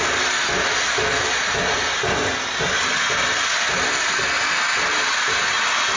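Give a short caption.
Eb 3/5 9 steam locomotive blowing steam from its cylinder drain cocks while standing.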